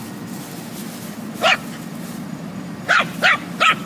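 Small dog barking in short yaps during play: one bark, then three quick barks in a row about three seconds in.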